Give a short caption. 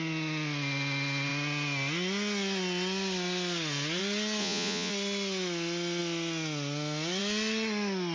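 Two-stroke Stihl chainsaw running at high throttle, cutting into the base of an ash trunk.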